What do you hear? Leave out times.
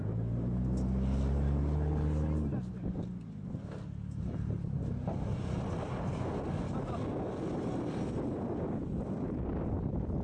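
Ford Crown Victoria Police Interceptor's V8 engine revving hard, its pitch climbing and falling in several long sweeps as the car is driven fast in circles on dirt.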